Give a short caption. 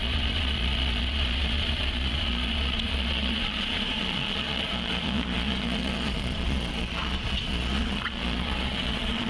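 Steady city background noise: a constant low mechanical drone with a held hum, unchanging throughout.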